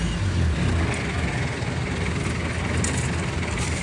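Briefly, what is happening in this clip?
Engine and road noise heard from inside a moving jeepney in city traffic.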